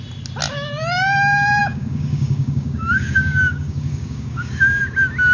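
A rose-ringed parakeet (Indian ringneck) calls. About half a second in comes one long call that rises in pitch and then holds, and it is followed by two shorter, higher wavering calls in the middle and near the end. A low steady hum runs underneath.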